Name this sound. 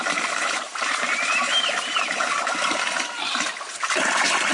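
bird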